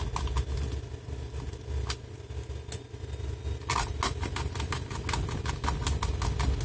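Small screws being driven back into a laptop's plastic underside with a screwdriver: scattered light clicks and ticks, with a cluster of louder clicks about three and a half seconds in, over a steady low hum.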